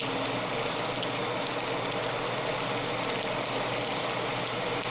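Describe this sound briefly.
Eggplant (baigan) pieces shallow-frying in hot oil: a steady sizzle with scattered small pops.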